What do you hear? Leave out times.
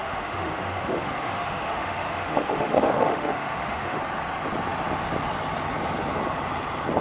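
1979 Chevrolet C10 pickup's 350 V8 running as the truck drives past at low speed, with engine and road noise swelling louder several times.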